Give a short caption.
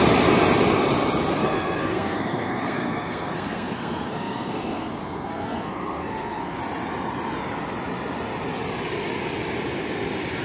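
Kerosene turbine engine of a Whiplash 700 RC helicopter running: a steady high whine over a loud rushing exhaust.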